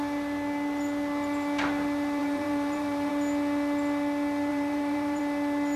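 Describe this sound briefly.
Industrial thickness planer running with a steady pitched whine while planing a purpleheart beam.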